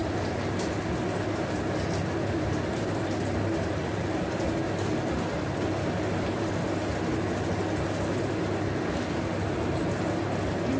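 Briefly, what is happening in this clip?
Spiced coconut-milk sauce simmering steadily in a pan.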